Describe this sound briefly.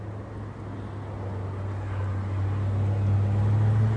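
Narrow-body twin-jet airliner passing overhead: a low engine rumble and droning hum that grows steadily louder.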